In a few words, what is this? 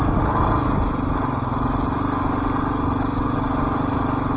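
motorcycle engine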